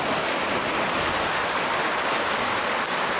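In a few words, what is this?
stream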